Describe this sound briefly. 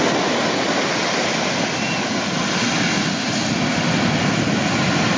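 Big shorebreak waves from a tropical-storm swell breaking and washing up the beach, a continuous rushing noise.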